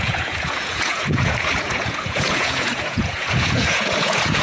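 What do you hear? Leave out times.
Sea water splashing and washing around shoreline rocks, with gusts of wind buffeting the microphone.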